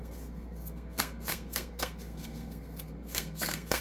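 A tarot deck being shuffled by hand, the cards rustling in short strokes: a few spaced ones about a second in, then a quicker cluster near the end.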